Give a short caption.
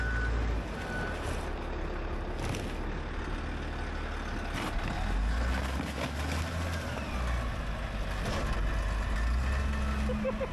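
Cat 815 padfoot compactor's diesel engine running.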